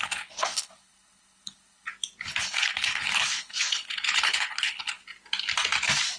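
Typing on a computer keyboard: quick runs of keystrokes that pause for about a second and a half near the start, then resume in longer, denser runs.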